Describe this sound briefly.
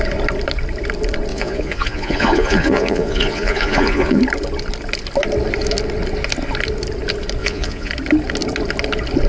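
Underwater sound through an action camera's waterproof housing: muffled water movement and gurgling.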